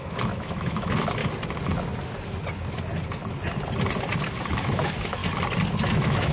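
Cabin noise of a Niva off-roader driving over a rough, rutted dirt track: low engine and drivetrain rumble with frequent knocks and rattles as the car jolts over the bumps.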